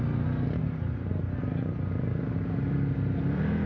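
ATV engine running while the quad is ridden, its pitch rising and falling with the throttle.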